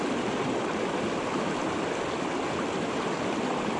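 Swollen mountain river rushing over rocks and riffles: a steady, even rush of running water.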